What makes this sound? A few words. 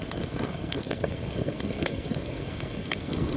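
campfire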